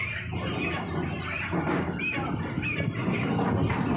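Many broiler chickens squawking and squealing, shrill overlapping calls from birds being caught and carried by the legs.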